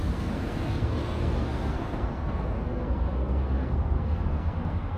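Steady road traffic noise: a low rumble of passing cars, with one vehicle's engine hum standing out between about half a second and two seconds in.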